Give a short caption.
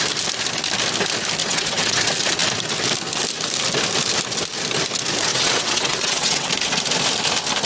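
Heavy rain and hail pelting a car's roof and glass, heard from inside the cabin: a dense, steady clatter of countless small hits.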